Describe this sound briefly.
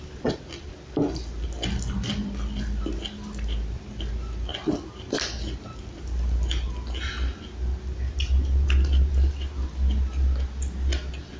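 A person chewing and eating close to the microphone: crunching raw papaya leaves and mouthfuls of rice, with smacking mouth sounds and a few sharp clicks from the spoon.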